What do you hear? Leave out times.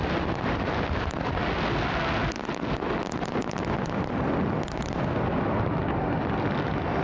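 Fireworks display: a dense, continuous barrage of shells bursting and crackling, with many sharp bangs.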